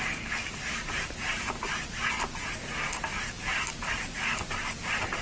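Paintbrush stroking and scraping acrylic paint across a hardboard panel in short, scratchy, repeated strokes, about two or three a second.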